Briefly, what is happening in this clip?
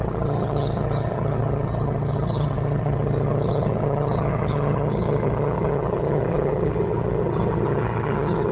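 A light helicopter flying overhead, its rotor beating steadily.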